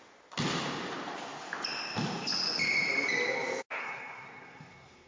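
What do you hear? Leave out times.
Table tennis play in a hall: sudden knocks of the ball and bats that fade slowly, with short high squeaks in between.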